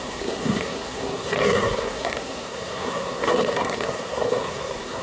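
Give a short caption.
Fallow deer buck giving its rutting groan.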